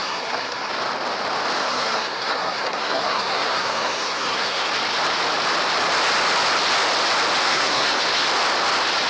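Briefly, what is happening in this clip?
Loud wind roar on a helmet-mounted camera as a Kawasaki ZX-6R sport bike rides at speed, its inline-four engine faintly under the rush.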